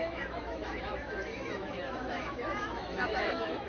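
Indistinct background chatter of several people talking at once.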